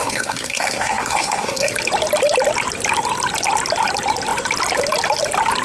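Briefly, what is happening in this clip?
Shallow stream of clear water babbling over rocks: a steady trickling, busy with many small bubbling notes.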